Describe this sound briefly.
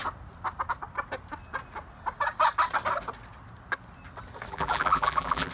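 Chickens clucking rapidly and squawking in alarm as they are chased and grabbed at in their run.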